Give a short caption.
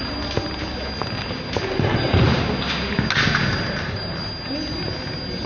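Indistinct voices and scattered thuds and knocks echoing in a large sports hall, with a thin steady high tone that comes and goes.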